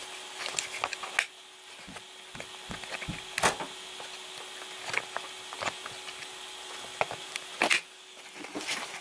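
Handling noise: scattered clicks and knocks as the handheld camera is moved and things are shifted on a wooden workbench. There are sharp knocks about a second in and about three seconds in, and the loudest about seven and a half seconds in, over a faint steady hum.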